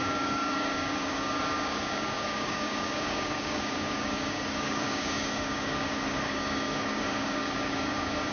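Heckler & Koch BA 40 vertical machining center running with its spindle stopped: a steady machine hum with several steady whining tones. A brief hiss comes about five seconds in.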